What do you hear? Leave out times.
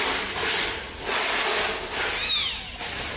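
Tiny kittens mewing.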